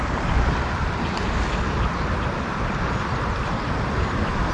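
Fast river current rushing steadily, with gusts of wind buffeting the microphone.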